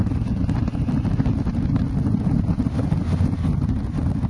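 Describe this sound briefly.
Wind buffeting the microphone of a camera riding on a moving motorcycle.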